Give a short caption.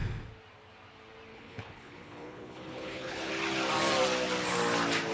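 Twin-turbo Corvette V8 idling.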